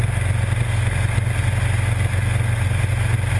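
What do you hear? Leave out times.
Motorcycle cruising at a steady speed: a constant low engine drone mixed with wind and road noise, with no change in revs.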